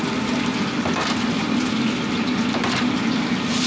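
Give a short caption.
Food-stall handling noise.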